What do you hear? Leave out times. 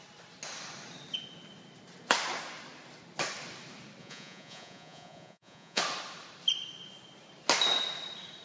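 Badminton rally.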